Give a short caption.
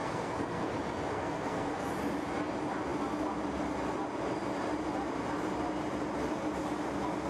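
MTR M-Train electric multiple unit running in a subway tunnel: steady rumble of wheels on rails.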